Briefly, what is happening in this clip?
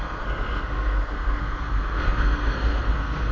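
Riding noise from a motorcycle on the move: wind buffeting the action camera's microphone as a heavy, unsteady low rumble over engine and road noise.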